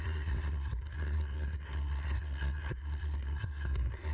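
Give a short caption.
Steady, loud low rumble of wind and road noise picked up by a camera mounted on the handlebars of a road bike descending at speed.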